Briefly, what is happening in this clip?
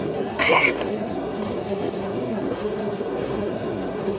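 F-16 cockpit noise as picked up over the pilot's intercom: a steady drone and hiss.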